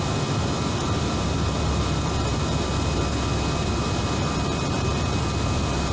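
Steady jet engine and airflow noise heard inside the cabin of an Airbus-family airliner climbing out after takeoff, with a few faint steady high tones over it.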